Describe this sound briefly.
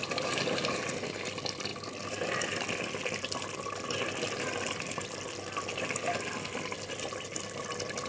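Mutton curry sizzling in oil in a clay pot while being stirred with a wooden spoon: a steady hiss with faint scattered clicks. The meat is at the frying (bhunai) stage with its masala.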